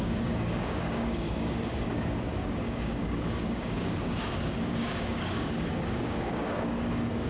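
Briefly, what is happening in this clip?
Double-stack container freight train rolling past close by: a loud, steady rumble of steel wheels on the rails with scattered wheel clicks throughout.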